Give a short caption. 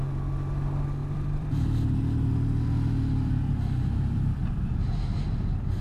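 Motorcycle engine running under way, heard from the rider's own bike, with a steady rush of noise.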